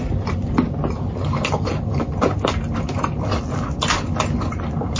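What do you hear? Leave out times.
Close, faint mouth sounds of eating: chewing spicy Korean noodles topped with cheese and Cheetos, with many short, scattered clicks through it.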